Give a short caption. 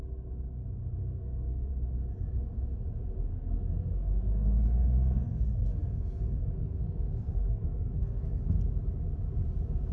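A car driving slowly through town, heard from inside the cabin.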